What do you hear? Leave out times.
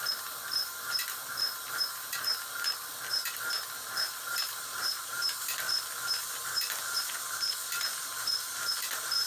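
Motor-driven destination roll sign from a 103 series electric train winding its film through the destinations.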